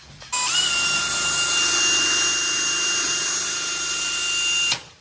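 Cordless drill with a hole saw boring through a wooden board: the motor spins up about half a second in and runs steadily under load with a high whine, then stops near the end.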